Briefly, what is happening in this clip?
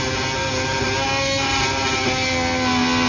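Oscillating multi-tool running and cutting a hole in the eave, a loud steady buzz.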